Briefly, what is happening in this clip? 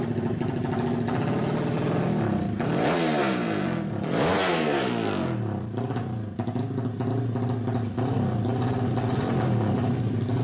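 200cc Honda-engined drag bikes being revved hard.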